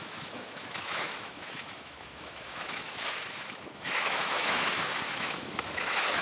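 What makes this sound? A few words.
skis on snow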